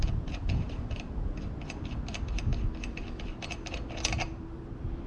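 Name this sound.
flywheel nut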